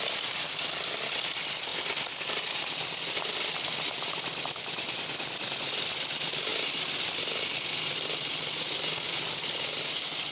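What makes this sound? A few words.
motorcycle engine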